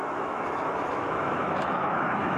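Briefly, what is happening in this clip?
Rolls-Royce Trent 772B turbofan engines of an Airbus A330-243 on landing approach: a steady jet roar growing louder as the aircraft comes closer, with a thin whine running through it.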